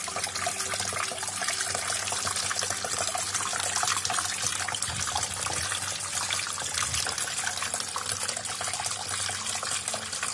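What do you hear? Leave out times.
Small tabletop water fountain running: water trickling and splashing steadily down a styrofoam cascade tower into its basin, with a low steady hum underneath.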